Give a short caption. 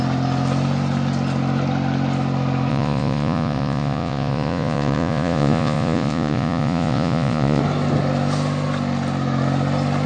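Taral VST 818 compact tractor's diesel engine running quietly.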